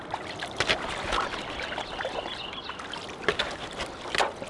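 Shallow water sloshing and splashing around wading legs and a hand reaching into it, with a few sharper splashes about one, three and a half and four and a half seconds in.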